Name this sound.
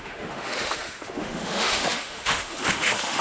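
wading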